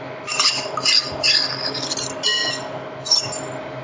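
A metal utensil scraping and clinking against a small bowl as beaten egg is poured and scraped out into a glass bowl of grated carrot. There are a handful of short, sharp clinks and scrapes spread through the few seconds.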